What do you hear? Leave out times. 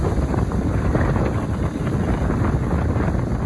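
Wind from an EF2 tornado buffeting the microphone: a loud, steady, dense low rumble of wind noise.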